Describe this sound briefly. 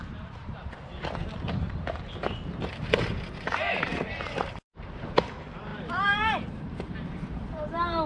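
Wind buffeting the microphone, with distant shouts and calls from players across a baseball field and scattered sharp clicks.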